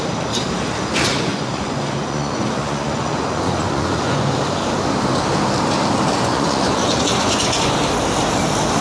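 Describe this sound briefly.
Busy road traffic: cars and minibuses passing on a multi-lane expressway, with engine and tyre noise throughout.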